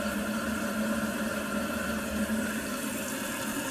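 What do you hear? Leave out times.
Kohler toilet tank refilling through its fill valve: a steady, even rush of running water.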